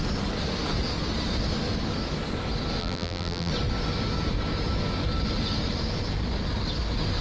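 Steady outdoor background rumble with a hiss over it, without any distinct event.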